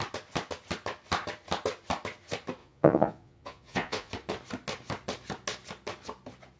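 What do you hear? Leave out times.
A deck of oracle cards being shuffled by hand.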